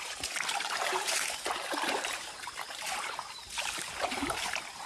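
Shallow river water splashing and sloshing in irregular small splashes as people wade through it and work their hands in the water along the muddy bank.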